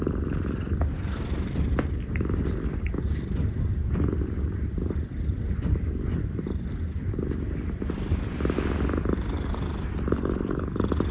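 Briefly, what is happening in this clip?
A domestic cat purring steadily, close up.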